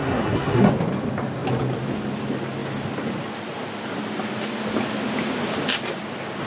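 Inclined elevator car running on its track and drawing into the station: a steady low hum and rumble, with a few light knocks.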